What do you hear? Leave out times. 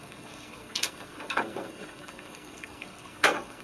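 Aquarium water trickling steadily. Over it come a handful of sharp clicks and knocks as a power plug and its cord are handled.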